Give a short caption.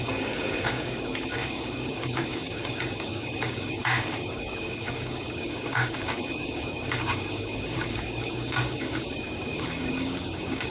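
Scattered clicks and ticks of a small screwdriver working tight screws into the metal frame of a scale-model body section, with plastic parts knocking as they are handled. A handful of sharper clicks stand out among fainter ones.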